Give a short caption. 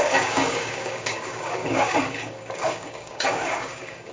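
Metal spoon stirring chicken masala in an aluminium pot, scraping along the bottom and sides in short strokes and knocking against the metal.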